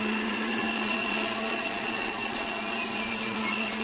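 Indian mixer grinder (mixie) running at full speed with a steady motor hum, its steel jar grinding fried onion, tomato, garlic and green chilli into masala paste.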